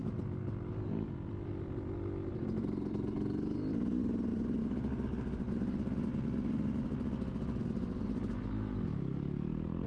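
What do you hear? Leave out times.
Dirt bike engine running steadily.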